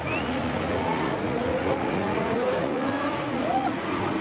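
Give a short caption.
Several Legends race cars (small 1930s-style replica coupes) doing donuts, their engines revving up and down over and over with tyres squealing and skidding on the tarmac.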